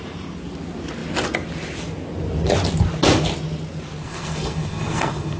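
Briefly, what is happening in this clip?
A plastic water bottle being flipped and landing on a carpeted floor: a few knocks and thuds.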